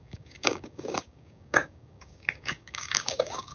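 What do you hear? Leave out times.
Glossy slime squeezed and stretched by hand, giving clusters of sticky, wet clicks and pops.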